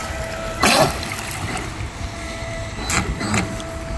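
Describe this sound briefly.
Pro Boat Sonic Wake RC boat's electric motor whining steadily as it runs across the water.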